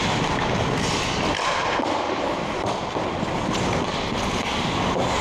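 Ice hockey play: skate blades scraping and carving on the ice, with frequent sharp clacks of sticks and puck.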